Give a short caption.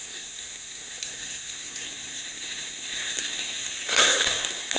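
Runners' footsteps and pushed mountain bikes rustling along a dirt trail.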